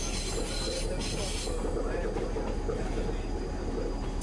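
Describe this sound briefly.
SNCF X 2200-series diesel railcar running, a steady rumble of engine and wheels on the rails.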